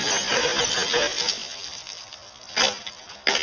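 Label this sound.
RC truck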